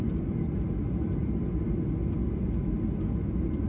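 Cabin noise inside a Boeing 737-800 while it taxis: a steady low rumble from the CFM56 engines at taxi power and the rolling aircraft, with a few faint ticks.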